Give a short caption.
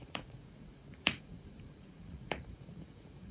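A burning candle's wooden wick crackling like a small fireplace.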